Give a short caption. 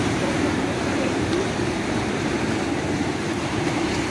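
Steady rushing of wind and sea surf, with a low rumble and no distinct events.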